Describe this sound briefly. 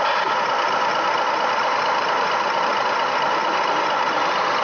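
Scale RC truck running, most likely a sound module's small speaker playing a simulated truck diesel engine.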